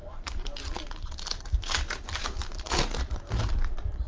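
Foil wrapper of a Panini Plates & Patches football card pack being torn open by hand, a run of crinkling and tearing crackles, loudest around the middle and near the end.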